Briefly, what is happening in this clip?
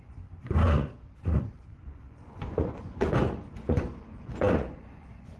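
Metal battery tray of a Ryobi 480e electric riding mower, loaded with its factory batteries, being pulled out in short jerks: a series of irregular scrapes and knocks.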